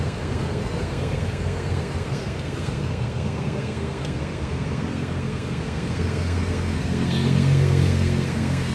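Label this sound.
traffic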